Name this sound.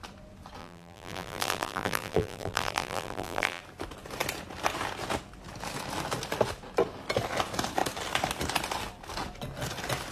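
lettuce leaves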